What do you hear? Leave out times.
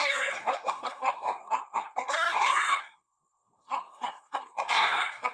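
A flock of Kadaknath chickens clucking and calling in repeated bursts of quick notes, with a rooster crowing among them.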